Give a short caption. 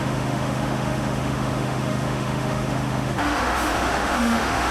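Fire-engine diesel engines running at idle.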